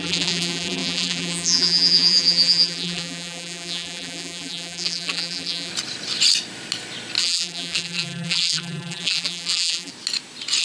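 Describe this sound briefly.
Bahco Sharpix tungsten-carbide sharpener drawn repeatedly along a steel kitchen knife blade.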